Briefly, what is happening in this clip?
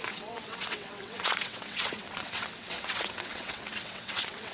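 Footsteps of several hikers on a dirt trail scattered with dry fallen leaves, crunching at an irregular walking pace.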